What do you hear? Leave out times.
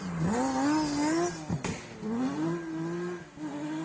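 BMW 3 Series rally car engine revving hard through a corner on a snowy stage.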